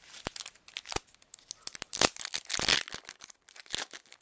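A Yu-Gi-Oh booster pack's foil wrapper crinkling and tearing as it is picked up and opened: a string of crackles, with the loudest tearing in the middle.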